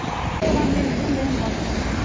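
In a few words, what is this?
skateboard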